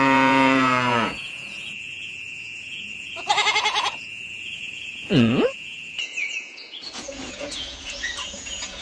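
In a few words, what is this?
cow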